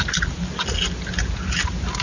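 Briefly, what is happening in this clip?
A person chewing french fries close to the microphone, with wet mouth clicks and smacks.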